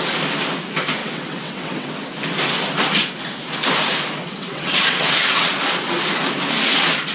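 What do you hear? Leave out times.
Nylon fabric of a Marmot Tungsten 2-person backpacking tent rustling and swishing in several swells as it is unfolded and spread out by hand.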